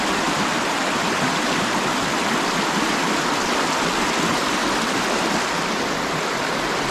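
River water rushing and churning over a shallow rock ledge in a riffle: a steady, loud rushing.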